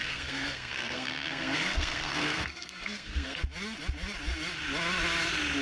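Motocross bike engine ridden hard, its pitch climbing and dropping again and again with throttle and gear changes, heard from the rider's own helmet camera. A few low thumps come in the middle.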